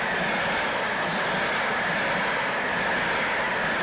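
Passenger coaches of an express train passing at speed close by: a loud, steady rolling noise of steel wheels on rails, with a bright hissing band in the upper middle.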